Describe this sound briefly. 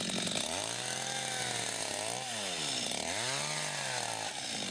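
Stihl two-stroke chainsaw revving up to full throttle and back down as it saws through a tree trunk.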